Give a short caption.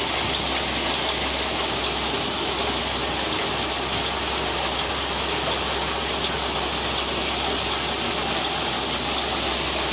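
Dry bean harvester running steadily, a continuous even machine noise with a low hum as the cut bean plants are carried through its pickup.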